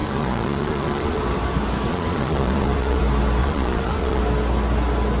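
Steady mechanical hum and noise from the SL Hitoyoshi train's coaches standing at the platform, with a deep low hum that grows louder about two and a half seconds in.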